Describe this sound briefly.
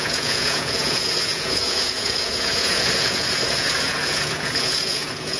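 Pressure-washer-driven venturi pump jetting water and pea gravel out of a pipe against a mesh screen: a loud, steady rushing hiss with the gravel pattering on the mesh, over the pressure washer's running hum.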